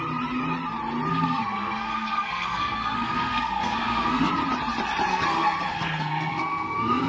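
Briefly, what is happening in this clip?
A car's tyres squealing continuously as it spins in a cloud of tyre smoke, doing donuts. Its engine revs rise and fall underneath the steady high squeal.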